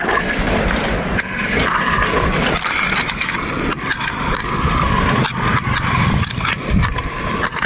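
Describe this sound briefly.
Bicycle ridden fast on rough asphalt: tyre roar and wind rushing over the handlebar-mounted action camera, with frequent clicks and rattles from the bike over bumps.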